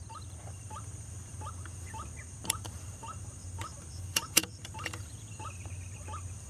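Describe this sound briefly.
White-breasted waterhen calling.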